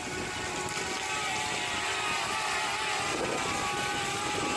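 DJI Spark quadcopter's propellers whining as it hovers in the wind, the pitch wavering as the motors adjust, over the steady hiss of heavy rain.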